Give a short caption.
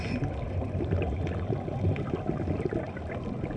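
Underwater audio of a scuba dive.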